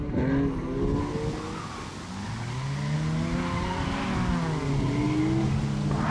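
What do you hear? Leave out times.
BMW E36 competition car's engine revving hard, its pitch rising and falling again and again as the driver works the throttle, with tyres squealing as the car slides.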